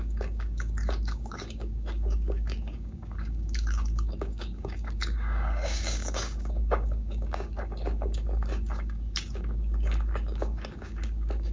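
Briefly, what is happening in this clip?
Close-miked chewing and biting of a mouthful of vegetable biryani: a steady run of wet mouth clicks and soft crunches, over a strong, steady low hum.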